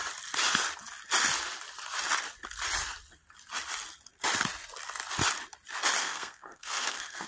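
Footsteps crunching through dry fallen leaves at a steady walking pace, about one step every three-quarters of a second.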